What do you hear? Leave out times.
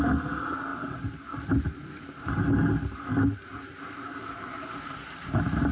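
Icebreaking research ship's steel hull grinding and crunching through thick pack ice, heard close at the waterline.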